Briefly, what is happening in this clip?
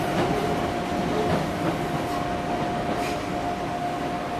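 Enshu Railway 1000 series electric train running, heard from inside the driver's cab.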